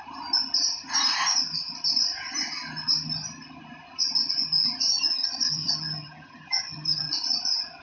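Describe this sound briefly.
Insects chirping in long, rapidly pulsed high trills, repeated over and over with short gaps between them.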